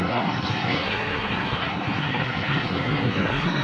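Kobelco hydraulic excavator's diesel engine running steadily under load as it lifts a full bucket of dirt and swings it over a dump truck.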